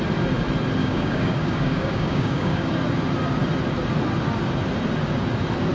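Seoul subway train running past the platform: a steady low rumble.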